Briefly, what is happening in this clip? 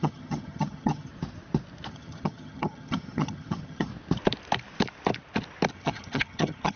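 Pestle pounding chilies and garlic in a wooden mortar.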